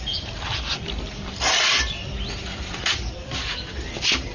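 Fresh taro stalks being cut on a boti, a curved blade held upright on a stand: a louder, longer rasping stroke about one and a half seconds in, then about four short crisp cuts.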